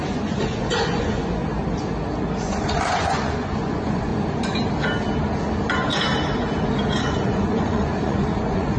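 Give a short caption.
Short knocks and clanks of a welder handling a welded steel plate and his gear, about six of them.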